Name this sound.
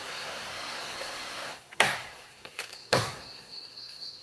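knocking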